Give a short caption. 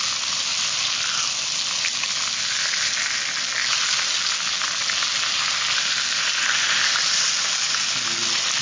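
Chicken thigh steak sizzling skin-side down in oil on a small thick iron griddle plate: a steady, dense sizzle with many fine crackles and spits.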